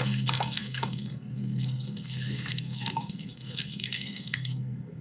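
A hand rummaging inside a Lay's potato chip bag, the crinkly bag rustling in quick irregular crackles that stop about four and a half seconds in. A steady low hum runs underneath.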